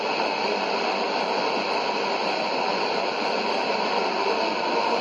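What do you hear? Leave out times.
Steady shortwave static and hiss from a Sony ICF-2001D receiver tuned to a weak, fading AM signal on 15560 kHz, with the broadcast's voice lost in the noise.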